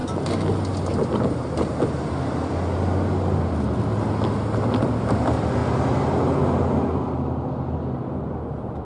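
Pickup trucks driving over a railroad grade crossing, tyres knocking over the rails a couple of times early on, then a closer truck passing loudest about five and a half to six and a half seconds in and fading away.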